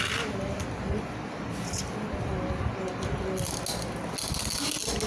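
Plastic toy-kitchen pieces clicking and scraping: a plastic cutting board is set down and a toy knife cuts a play corn cob apart, with a denser run of clicks and scrapes near the end.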